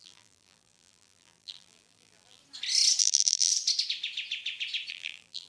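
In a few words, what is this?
songbird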